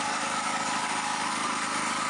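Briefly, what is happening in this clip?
Electric random orbit sander switching on abruptly and running steadily, its sanding disc scrubbing over a car's painted body panel.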